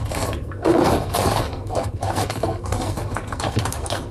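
Rustling and irregular light clicking of packaged wax melts being handled and sorted in a box.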